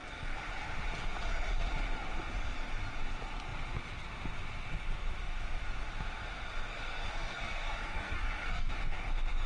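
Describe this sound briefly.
Wind buffeting the microphone of an action camera on a moving bicycle: a low, uneven rumble that swells and drops in gusts.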